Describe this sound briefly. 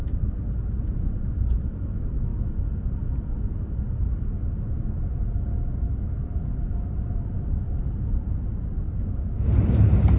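Cabin noise of a Joetsu Shinkansen Toki bullet train running at speed: a steady deep rumble with a faint high whine, loudest in the first part while the train runs through a tunnel.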